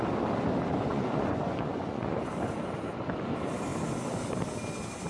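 Wind rushing over the microphone while riding a Nanrobot LS7+ electric scooter at speed on asphalt, mixed with road noise from its street tires. The noise eases a little toward the end, and a faint, thin, high steady whine comes in shortly before the end.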